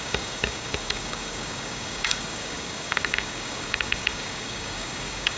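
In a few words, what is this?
clicks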